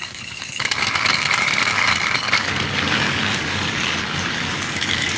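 Battery-powered toy Thomas the Tank Engine switched on and running, its motor and gears whirring with a fast, steady rattle of clicks as it pulls a long train of cars along plastic track. The sound cuts in suddenly at the start and gets louder about a second in.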